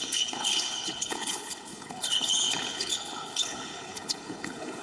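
A tennis ball being bounced on a hard court between points: a few separate, irregular knocks over the low murmur of an indoor arena crowd.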